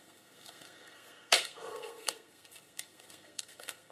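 Uno playing cards being laid and slapped down onto a hardwood floor: one sharp slap about one and a half seconds in, then a few lighter card taps and slides.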